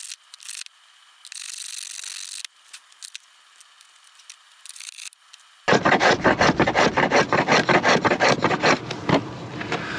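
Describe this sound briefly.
Hand plane shaving a wooden wand blank.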